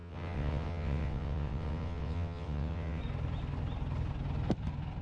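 Old Mahindra jeep's engine idling with a steady low pulsing rumble, and one sharp knock about three-quarters of the way through.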